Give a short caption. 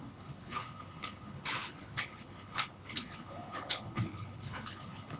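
Large fabric scissors snipping cuts into a folded piece of cloth: a string of short, quiet snips and blade clicks.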